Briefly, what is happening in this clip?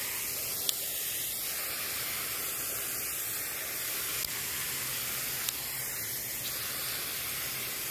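Steady rushing hiss of a pond fountain's water spray, with a few faint clicks.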